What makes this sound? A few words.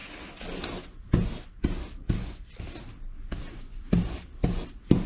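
paintbrush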